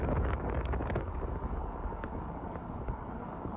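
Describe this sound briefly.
A car driving along a narrow road: steady low road and tyre rumble, with wind buffeting the microphone.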